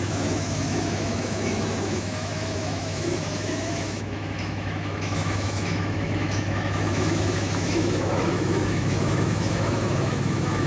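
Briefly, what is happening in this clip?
Compressed-air paint spray gun hissing steadily as green paint is sprayed onto tractor sheet metal, the hiss stopping briefly a few times when the trigger is let off. A steady low hum runs underneath.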